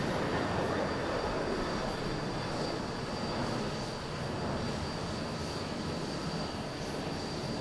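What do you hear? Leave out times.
Jet noise from a Boeing 737-800's CFM56 turbofans at takeoff power as it lifts off and climbs away.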